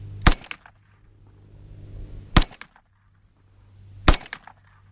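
Three single 9mm shots from a KE Arms AR9 pistol, about two seconds apart, each a sharp crack with a brief echo.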